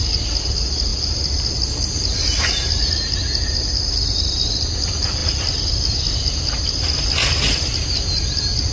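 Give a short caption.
Forest insects making a steady high-pitched drone, over a low rumble.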